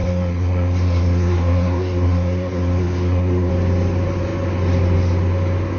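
A heavy diesel engine running at a steady speed: a deep, even hum that holds one pitch throughout.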